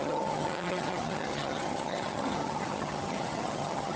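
Buzzing of flying insects' wings, a steady hum that swells slightly in the first second.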